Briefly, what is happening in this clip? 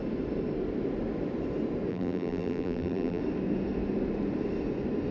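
R160 subway car running at speed through a tunnel, heard from inside the car: a steady, loud rumble of wheels on rail.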